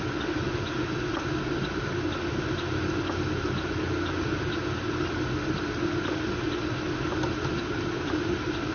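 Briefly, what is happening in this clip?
Voron V2.4 CoreXY 3D printer printing at high speed: a steady whir of its blower fans over the hum of the stepper motors moving the toolhead.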